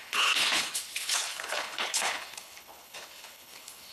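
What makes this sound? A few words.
cordless drill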